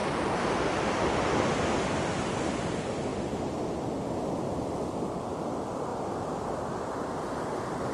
Soundscapes > Nature
Beach Sunrise - Deep Rhythmic Waves Breaking on the Shore
Waves breaking on the shore while the sun greets the day (you have to imagine the last part, but trust me it happened). Recorded with a Zoom H2n in 4 channel surround mode
breaking-waves, seaside, waves, ocean, surf, splash, relaxing, wave